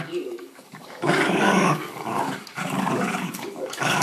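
Cairn terriers growling while playing tug-of-war over a toy: a run of about five growls of under a second each, roughly one a second.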